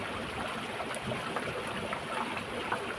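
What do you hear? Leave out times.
Shallow stream running steadily over stones, with a few short splashes as a hand works in the water.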